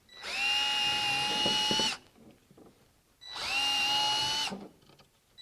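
Cordless drill with a 1/8-inch bit running in short bursts: twice, and starting again near the end, each burst winding up to a steady whine and then stopping. The bit is chasing old stitch holes in a wooden kayak coaming to break the seine-twine stitches holding the old skin.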